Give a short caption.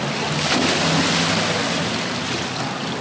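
Swimming-pool water splashing and sloshing as people paddle through it.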